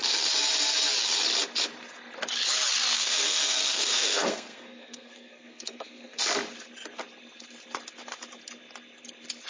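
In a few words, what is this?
cordless ratchet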